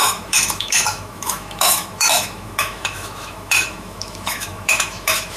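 Metal spoon clinking and scraping against a stainless steel bowl while scooping chopped onion and garlic out of it: a dozen or so short, sharp clicks at irregular intervals.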